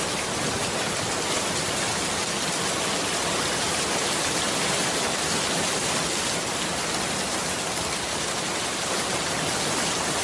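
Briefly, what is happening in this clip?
A steady, even hiss with no distinct events, like rain falling or constant background noise.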